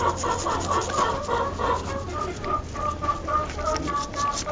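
Stiff plastic bristle brush scrubbing a sheep's hoof with soap and water in repeated rubbing strokes, washing an open wound on the foot. Hens cluck steadily in the background.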